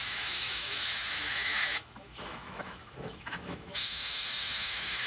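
Airbrush spraying paint: a steady hiss of compressed air that stops sharply about two seconds in as the trigger is let go, then starts again, a little louder, near four seconds.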